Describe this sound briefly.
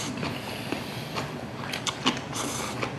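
Two men slurping and chewing cold buckwheat noodles (naengmyeon), in irregular short slurps, with small clicks of chopsticks against the stainless-steel basins.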